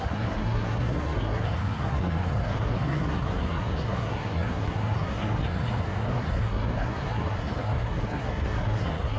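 Steady wind rumble on the microphone, with a few faint short bird chirps scattered through it.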